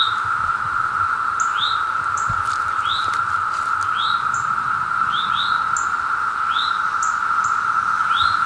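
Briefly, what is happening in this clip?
Steady, loud drone of a chorus of Brood II periodical cicadas calling together in the trees.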